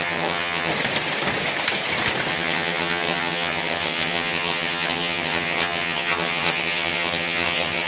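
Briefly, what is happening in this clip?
Hailstorm with heavy rain pelting the ground: a steady dense hiss of rain, with many sharp ticks of hailstones striking.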